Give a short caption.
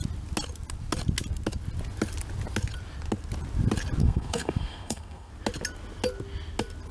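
Steel shovel blade struck again and again into rock-hard packed dirt, chiselling it loose.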